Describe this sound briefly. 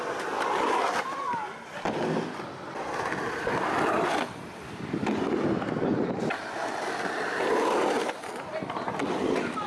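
Skateboards rolling and clacking on wooden ramps and concrete, with sharp board and truck impacts.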